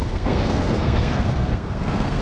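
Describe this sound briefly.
Wind buffeting a helmet-mounted camera microphone during descent under an open parachute.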